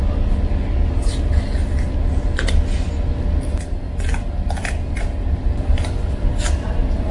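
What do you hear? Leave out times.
Coins clinking into a vending machine's coin slot, with a run of sharp mechanical clicks, over the steady drone and hum of a ferry's engines and the machine.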